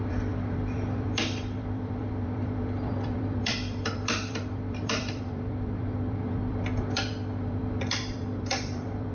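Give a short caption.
Detented rotary selector knobs on an analogue oscilloscope clicking as they are turned step by step: single sharp clicks at irregular intervals.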